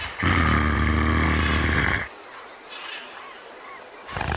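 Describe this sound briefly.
Big cat roaring in two loud bouts.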